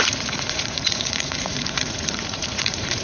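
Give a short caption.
Eggs and sliced sausage sizzling in a pan over a wood fire, the hiss rising in two spells, with a few sharp pops and cracks.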